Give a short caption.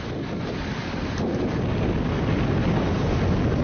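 Road traffic passing close by: a semi-trailer truck and cars driving past, with tyre and engine noise and wind buffeting the microphone.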